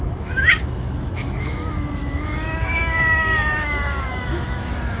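Street cat meowing: a short, sharp rising squeak about a second in, then one long drawn-out meow that rises and then falls, lasting nearly three seconds. A steady low rumble runs underneath.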